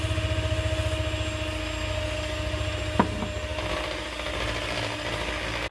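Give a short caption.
Electric hand mixer on its stand beating flour into an egg, sugar and oil batter: it stops briefly.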